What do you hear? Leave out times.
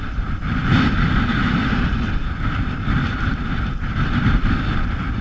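Strong wind buffeting the microphone, a continuous gusty rumble with small peaks, over a steady mid-pitched whine.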